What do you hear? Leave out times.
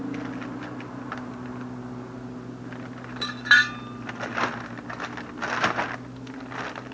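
A plastic bag of garden soil crinkling and rustling in repeated bursts as soil is tipped out of it into a planting hole.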